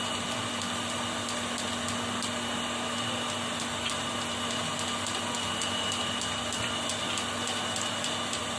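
A kitten licking and chewing wet cat food off a plastic lid: a run of small, quick clicks, several a second and irregular, over a steady background hiss with a faint hum.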